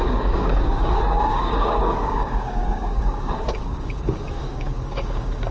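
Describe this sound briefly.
Car driving on a wet road, heard from inside the cabin: a steady low rumble of engine and road noise.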